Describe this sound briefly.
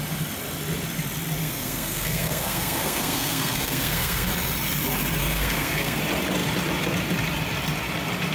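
OO gauge model train running along the track: a steady motor hum with the rumble of wheels on rail.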